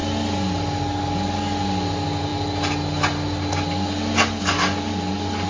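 Takeuchi TL8 compact track loader's diesel engine running, its pitch rising and falling as the grapple's hydraulics work under the load of a log, with a few sharp knocks about halfway through.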